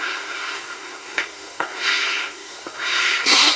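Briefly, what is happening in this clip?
A coin scratching the coating off a paper instant lottery ticket in several short scraping strokes, with a couple of light clicks between them.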